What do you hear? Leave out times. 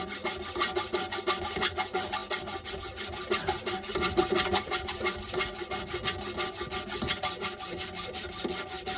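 Hacksaw sawing through a rusted steel muffler-clamp bolt, a steady back-and-forth rasp of the blade in metal.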